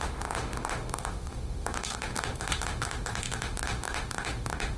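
Fast tapping of long fingernails on a plastic lip gloss squeeze tube: quick, uneven sharp taps close to the microphone.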